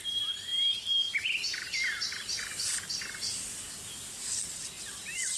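Small songbirds singing in the forest: a thin high held whistle, then a run of short chirps and quick sweeping notes. A brief rustle comes near the end.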